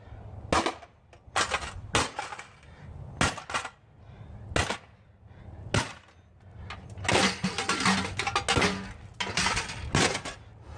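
A pickaxe smashing a bathroom scale on the ground. Sharp cracking blows come about once a second, then a faster flurry of hits with breaking and clattering pieces in the second half.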